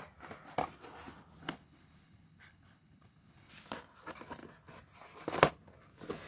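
Cardboard box being handled: scattered light taps, scrapes and rustles, with one sharp knock about five and a half seconds in.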